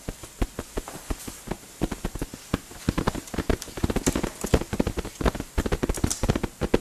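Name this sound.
tapping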